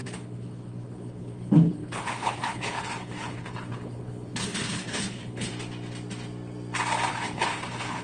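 Small pieces of ceramic biological filter media clinking and rattling as they are dropped and spread by hand on the bare glass bottom of an empty aquarium, in three bursts of clicks. A single thump comes about one and a half seconds in, and a steady low hum runs underneath.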